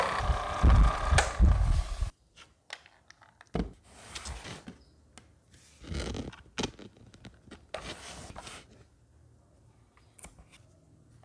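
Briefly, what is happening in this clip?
Small plastic mini air-conditioner desk fan running with a steady whine, tissue paper fluttering in its airflow.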